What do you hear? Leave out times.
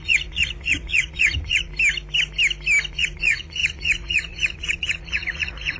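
Osprey alarm calling at the nest: a rapid, insistent string of sharp, high calls against an intruder.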